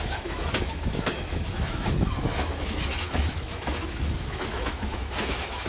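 CSX freight train's covered hopper cars rolling past at close range: a steady rumble of steel wheels on rail, with irregular clacks and clicks as the wheels cross the rail joints.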